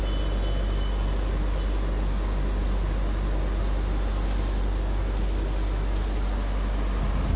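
A steady low hum under constant hiss, with brief handling bumps at the start and again near the end.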